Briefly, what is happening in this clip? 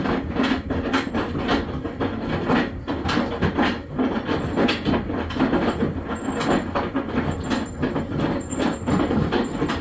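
Maytag washing machine running.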